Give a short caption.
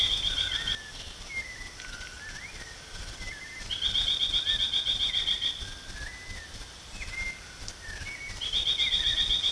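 Tropical forest ambience.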